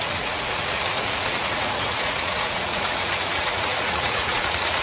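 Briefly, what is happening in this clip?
Model trains running on a model railway layout: a steady rolling clatter and hiss of small wheels on the track.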